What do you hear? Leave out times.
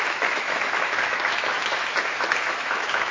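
Applause from a small group of people clapping by hand.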